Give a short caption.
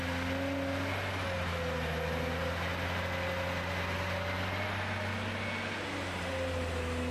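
Cat 385C hydraulic excavator's diesel engine running under working load. It gives a steady, loud drone whose pitch dips and recovers slightly a few times as the load changes.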